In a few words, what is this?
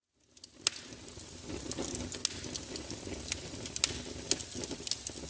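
wood fire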